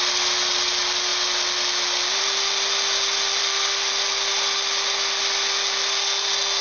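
Cordless battery hand drill running steadily with a #31 bit cutting slowly into a gas block through a pinning jig; its motor whine steps up a little in pitch a couple of seconds in. The drill stops suddenly at the end.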